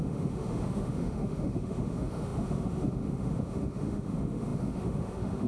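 Steady wind noise on a roof-mounted camera's microphone, mixed with the road noise of a vehicle driving along a dirt road.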